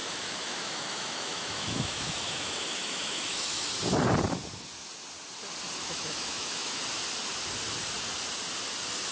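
Waterfall and its stream pouring over rocks: a steady, loud rush of water, with one brief louder swell near the middle.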